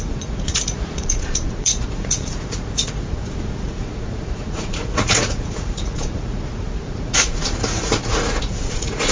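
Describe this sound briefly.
Cardboard shipping box being opened by hand: scattered sharp clicks and scrapes.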